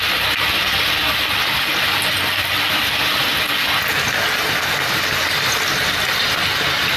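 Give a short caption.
Besan-coated okra strips deep-frying in a kadhai of hot oil on medium heat: a steady sizzle with a few small pops.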